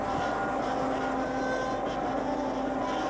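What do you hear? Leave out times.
Kasto Twin A4 double-column automatic bandsaw running its programmed cut at slow blade speed: a steady machine drone with a constant hum from the blade drive.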